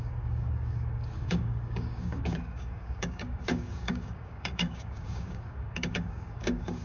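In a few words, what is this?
wrench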